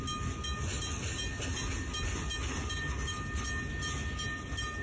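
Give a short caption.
Freight train gondola cars rolling through a grade crossing, their wheels rumbling on the rails. Over the rumble the crossing's US&S teardrop bell rings with evenly repeated strokes.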